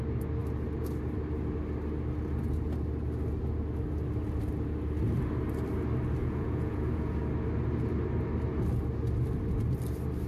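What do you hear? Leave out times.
A car being driven: a steady low engine and road rumble.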